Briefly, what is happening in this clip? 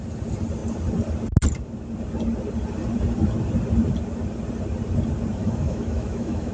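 Heavy rain falling on a vehicle's windshield and roof, heard from inside the cab over a steady low hum from the idling vehicle.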